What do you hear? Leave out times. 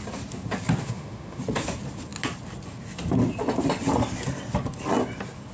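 Saab 9-3 fuel pump module, plastic, knocking and scraping against the rim of the fuel tank opening as it is twisted and worked out by hand: an irregular string of light clicks and clunks with rustling in between.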